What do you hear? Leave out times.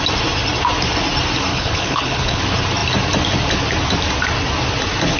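Small wire whisk beating eggs in a ceramic bowl: light, irregular clicks of the wire tapping the bowl over a faint hiss.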